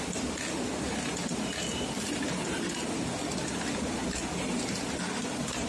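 Light, irregular clicks and ticks from handling a hot glue gun and small beads in a plastic bead box, over a steady background hiss.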